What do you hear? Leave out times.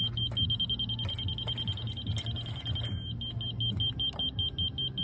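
Laser-level receiver on a grade rod beeping: a high, rapid beeping that settles at times into a continuous tone, the solid tone marking that the rod is on grade.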